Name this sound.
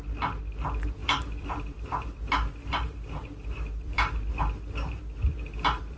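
ticking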